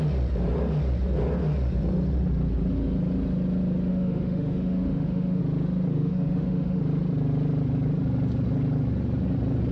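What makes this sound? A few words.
motorcycle engine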